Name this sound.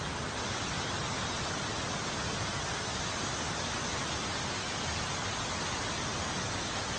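waterfall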